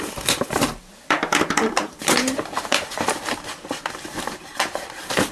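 Lip-balm packaging being handled and opened by hand: irregular rustling and crinkling with several sharp clicks as the lip balms are taken out.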